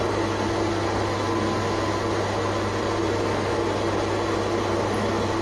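Manual metal lathe running with a steady, even hum from its motor and spindle.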